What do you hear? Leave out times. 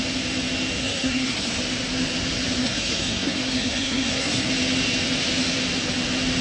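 Steady launch-pad ambience: an even hiss that slowly grows louder, with a low steady hum underneath.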